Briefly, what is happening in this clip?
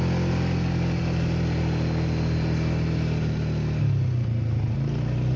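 Polaris Sportsman 550 EFI ATV's single-cylinder engine driving the quad in four-wheel drive.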